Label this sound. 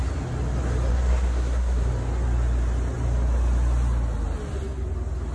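wind and waves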